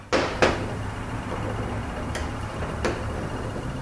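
A few separate light clicks and taps of a screwdriver and small metal valve-body parts being handled on a steel workbench, with a sharper click near the end, over a steady low hum.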